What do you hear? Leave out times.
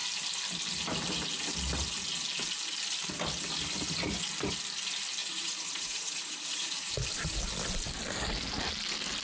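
Flour-breaded burbot pieces deep-frying in oil in a cast-iron skillet: a steady sizzle, with a few short clicks and knocks scattered through it. The pieces are nearly done.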